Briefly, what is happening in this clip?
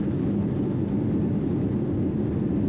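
Cabin noise of a Boeing 777-300ER on its takeoff roll: the GE90 jet engines at takeoff thrust under a steady, loud roar.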